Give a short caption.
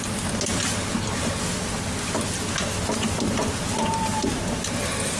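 Myford lathe running with a steady motor hum while a drill held in the tailstock chuck is fed into the turning workpiece. Irregular sharp clicks and ticks come from the cut.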